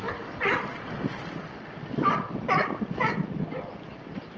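California sea lions barking: short, hoarse, dog-like barks, with a run of three close together between about two and three and a half seconds in.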